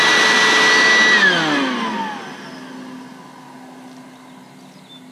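Electric leaf blower running flat out with a high steady whine as it blows a fidget spinner up to speed, then switched off about one and a half seconds in, its pitch falling away as the motor winds down. A faint low hum is left afterwards.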